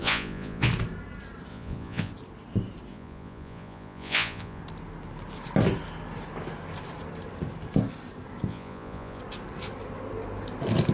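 Scissors cutting corrugated cardboard: about seven separate sharp snips and knocks of handling, spread unevenly, over a low steady hum.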